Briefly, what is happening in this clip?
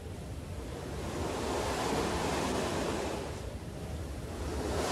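A snowboard sliding on the moving carpet of an indoor revolving ski slope.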